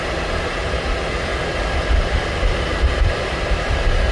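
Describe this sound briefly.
A box knife being dug into the rubber fuel hose on a fuel injector, heard as soft low thuds and knocks from the hands and blade over a steady hiss.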